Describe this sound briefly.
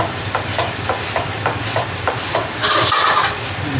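Spatula pressing and patting a naan in a nonstick frying pan.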